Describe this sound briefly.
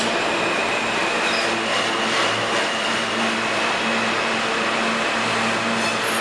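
R160B subway train pulling into an underground station and slowing. The loud, steady rumble of steel wheels on rail carries a faint high wheel squeal and a steady low hum.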